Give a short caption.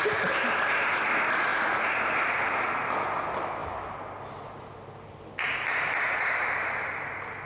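Spectators shouting and cheering after a table tennis point, in sudden swells that fade away.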